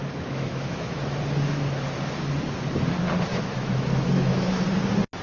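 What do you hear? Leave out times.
Boat engines droning over the rush of surf and wind on the microphone.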